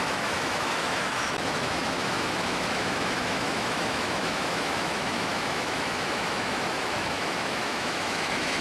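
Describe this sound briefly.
Ocean surf breaking and washing ashore: a steady rush of wave noise whose tone shifts slightly a couple of times.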